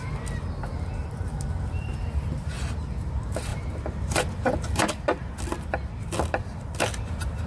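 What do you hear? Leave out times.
Chef's knife chopping fresh herbs on a wooden cutting board.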